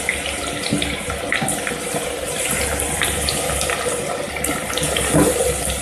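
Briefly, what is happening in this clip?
Finely chopped onions sizzling in hot oil in a steel pot, a steady hiss with scattered sharp crackles and pops.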